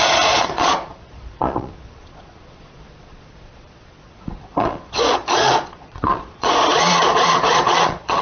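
DeWalt cordless drill running in short bursts into a thin wooden fence strip. It spins up briefly at the start, gives a few short bursts about five seconds in and a longer run about seven seconds in, with a few sharp knocks in between.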